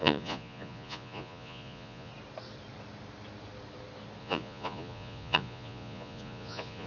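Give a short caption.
Metal LED pod light and its steel mounting bracket clicking and knocking as they are handled and fitted together by hand.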